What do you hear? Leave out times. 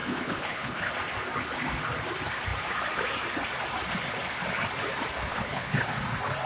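HO scale model trains running on the layout's track: a steady rumble of wheels rolling over the rails with motor hum, ticking at the rail joints, and a few faint, brief high tones.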